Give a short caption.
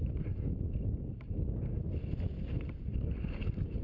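Wind buffeting a head-mounted action camera's microphone while skiing downhill, a steady low rushing with rapid flutter, with the skis sliding over packed snow underneath.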